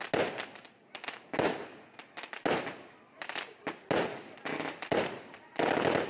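Aerial fireworks bursting in a rapid series of sharp bangs, about one or two a second, each trailing off in crackle, with a dense burst of many quick bangs near the end.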